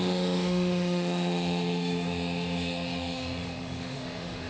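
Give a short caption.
Radio-controlled model airplane's engine and propeller droning in flight.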